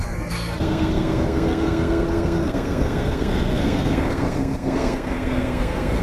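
Two small sport motorcycles, a Yamaha R15 V4 and a KTM Duke, running hard in a drag-race fly-by, with heavy wind noise. A steady engine note holds for about two seconds, then slowly falls in pitch as they go past.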